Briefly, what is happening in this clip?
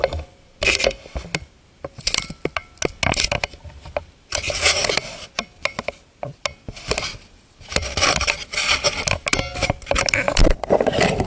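Handling noise close to the camera microphone: irregular clicks, knocks and short scrapes with brief quiet gaps between them.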